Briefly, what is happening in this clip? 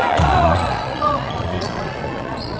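A basketball bouncing on a hardwood gym floor during play, with players' and spectators' voices calling out in a large, echoing gym.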